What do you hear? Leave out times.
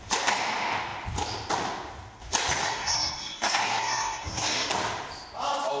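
Squash rally.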